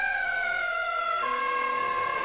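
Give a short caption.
GE two-level GTO-VVVF traction inverter and motor of an MBTA 1800 series car during braking, picked up by an inductive pickup so only the electrical whine is heard. Several tones fall together and jump in pitch each time the inverter changes synchronous pulse mode.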